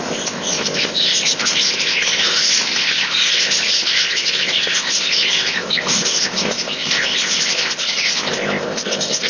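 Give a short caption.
A flock of budgerigars chattering, a dense, continuous mass of rapid high chirps.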